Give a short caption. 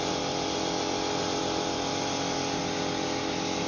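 Kärcher K5 Premium Home electric pressure washer running steadily under load: a steady motor-and-pump hum over the hiss of the high-pressure water jet.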